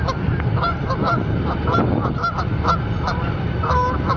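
Canada geese honking over and over, several short calls a second, over a steady low rumble.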